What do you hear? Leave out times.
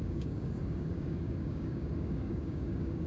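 Steady low rumble of engine and airflow noise heard inside the cabin of a Boeing 767-300ER.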